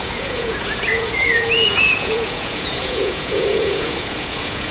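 Birdsong: a songbird's short whistled notes in the first couple of seconds, over a dove's low, repeated cooing.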